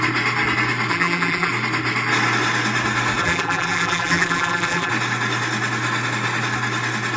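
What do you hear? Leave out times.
Model passenger train rolling past on its track: a steady, whirring rattle of small metal wheels on the rails with a constant low hum underneath.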